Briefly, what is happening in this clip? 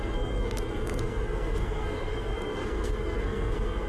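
Uijeongbu light-rail car, a rubber-tyred VAL 208, running between stations, heard from inside the cabin.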